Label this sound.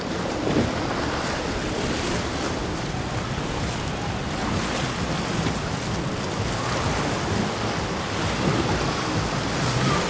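boat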